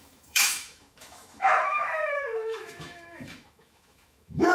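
Puppy vocalising: a short breathy burst, then a whining call that slides down in pitch for about two seconds, then a loud bark near the end.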